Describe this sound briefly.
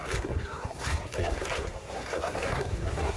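Wind buffeting the microphone over small waves lapping in shallow sea water, an uneven low rumble with a hiss of water.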